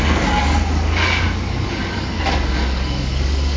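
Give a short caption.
Low-floor street tram running on its rails beside the platform: a steady, loud low rumble with wheel and motor noise.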